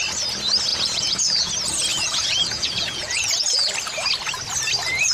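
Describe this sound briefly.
Many white-eyes (pleci) chirping and twittering together, a dense run of rapid high calls that overlap throughout, over a steady trickle of running water.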